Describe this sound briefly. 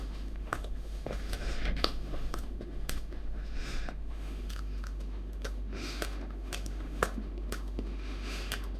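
A man chewing oven-baked Findus Pommes Noisettes potato balls close to the microphone, with many small irregular clicks of the mouth as he eats.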